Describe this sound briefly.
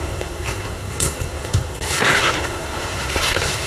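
Cut cabbage leaves rustling and crunching as they are dropped into a metal basin and handled by hand, in several short bursts.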